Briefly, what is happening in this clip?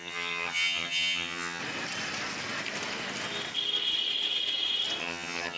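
Busy street-market noise: constant chatter of voices and vehicle horns honking again and again. A couple of sharp knocks stand out, from a wooden stick beating a cleaver through a large fish.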